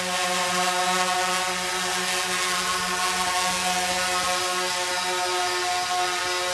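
DJI Phantom 3 Standard quadcopter's propellers and motors buzzing with a steady whine as it descends close overhead to land under automatic return-to-home.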